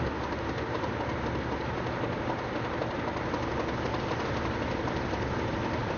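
Class 37 diesel locomotive's English Electric V12 engine running steadily at low power as the locomotive creeps forward.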